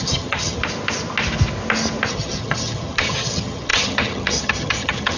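Chalk writing on a blackboard: a quick, irregular run of faint taps and short scratches as each stroke of the formula is made.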